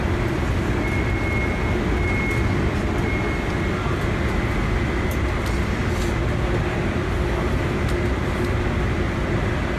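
Steady low rumble with a faint hum: the background noise of a large hall, with a few faint clicks.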